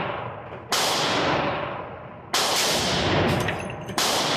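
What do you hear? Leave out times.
Handgun fired slow and steady in an indoor range.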